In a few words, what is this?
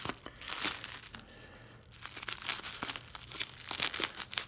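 plastic mailer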